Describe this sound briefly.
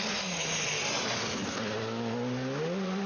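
Škoda Fabia R5 rally car's turbocharged 1.6-litre four-cylinder engine revving hard, its pitch climbing through each gear and dropping at the shifts as the car accelerates past. Several separate runs follow one another, with abrupt breaks between them.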